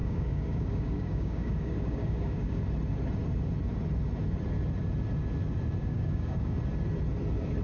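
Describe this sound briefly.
Tour helicopter in steady cruise, heard from inside the cabin: a constant deep rotor and engine drone with a faint steady high whine over it.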